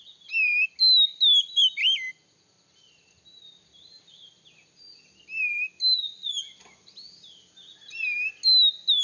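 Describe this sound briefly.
Oriental magpie-robin (kacer) singing.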